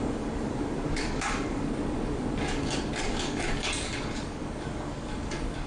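52-inch Hunter ceiling fan running with a faint steady hum, with sharp clicks over it: two about a second in, then a quick run of about six between two and a half and four seconds in, and a few fainter ticks after.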